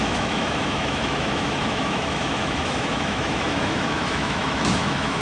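Semi truck running steadily as it slowly backs a trailer, with a short knock at the very start and another about five seconds in.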